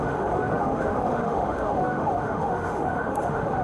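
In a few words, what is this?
police siren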